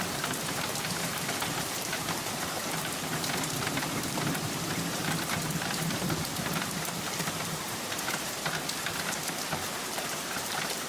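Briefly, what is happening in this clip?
Thunderstorm: steady heavy rain pattering throughout.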